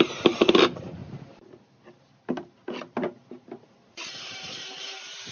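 A Hitachi 28V cordless drill driving a screw into pine boards, then a few wooden knocks. About four seconds in, an angle grinder with a sanding disc comes in suddenly and sands the pine steadily.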